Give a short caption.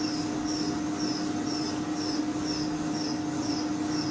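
A materials testing machine loading a panel in four-point bending, running with a steady hum.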